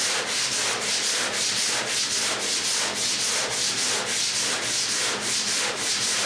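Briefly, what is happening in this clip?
Hand sanding of hardened body filler with a long sanding block.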